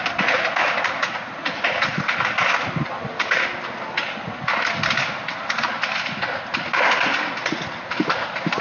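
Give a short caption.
A car drives slowly past with its engine running.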